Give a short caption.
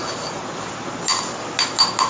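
Hard, ringing clinks of a paintbrush tapped against a container's rim: two single sharp knocks, a short flurry.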